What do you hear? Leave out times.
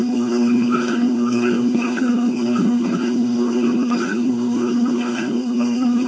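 Home exercise machine running under steady use.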